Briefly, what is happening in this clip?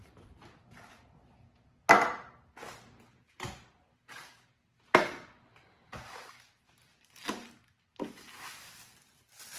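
Handling noise from unpacking a cardboard kit box: a string of separate knocks and clacks as parts are lifted out and set down on a table, three of them sharp and loud.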